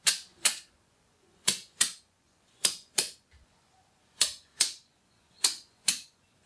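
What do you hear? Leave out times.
Small magnetic balls (neodymium magnet spheres) snapping together with sharp, separate clicks as they are set in place.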